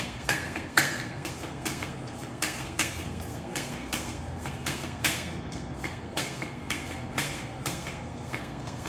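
A run of sharp, unevenly spaced clicks, about two a second, from hand work on a folding electric bike.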